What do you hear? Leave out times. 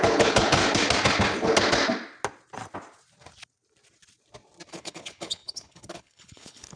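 Hammer striking a kitchen cabinet face frame to knock it loose.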